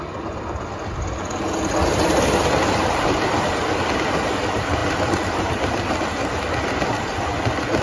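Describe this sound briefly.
Gauge 1 live-steam model of an LNER B1 locomotive (Aster) hauling a train of coaches past.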